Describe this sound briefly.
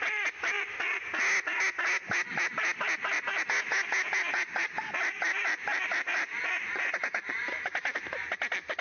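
Several duck calls blown at once: a steady run of loud quacks and fast feeding chatter, used to call in ducks flying over the flooded timber.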